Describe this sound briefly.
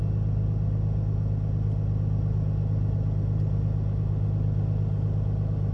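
Peterbilt semi's diesel engine running at low, steady revs as the truck creeps forward, heard from inside the cab.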